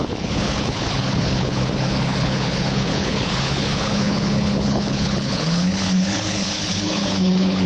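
Engine of a red Ferrari V8 convertible running at low revs as it drives slowly in traffic, its note stepping up in pitch about five and a half seconds in and again near the end, with wind buffeting the microphone.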